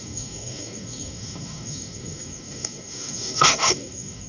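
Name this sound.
knife chopping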